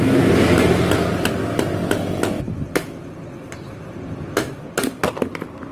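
Rubber mallet tapping on a Maktec rotary hammer's armature and gear housing, knocking the rotor loose from the body. The light, sharp taps come one at a time, a run of them in the first half and a quicker cluster near the end.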